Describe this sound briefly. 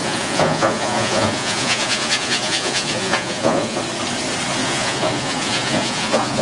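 Hot oil bubbling in a wok for deep-frying, a steady sizzling hiss, with a few sharp knocks and clinks of utensils and voices in the background.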